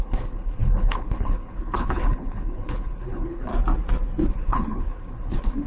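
Computer keyboard typing: scattered, irregular key taps, over a steady low hum.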